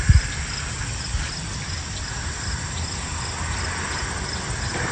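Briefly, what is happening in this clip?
Evening insect chorus of crickets.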